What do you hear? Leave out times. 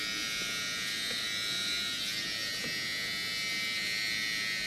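A steady electric buzz, like a small motor, runs unchanged throughout.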